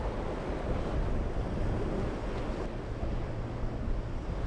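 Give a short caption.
Wind buffeting the microphone over breaking waves and surf, with an outboard boat running through the choppy water underneath.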